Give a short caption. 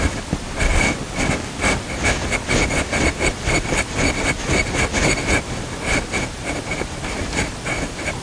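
Cloth wiping a glass lightboard: a faint run of quick rubbing strokes.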